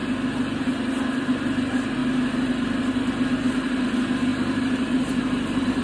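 A machine running steadily: a continuous low drone with an even hum that does not change.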